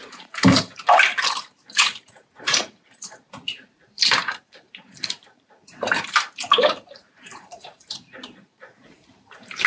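Hot soup ladled from a stainless steel pot into a ceramic bowl: one short pour and splash of broth after another, at irregular intervals.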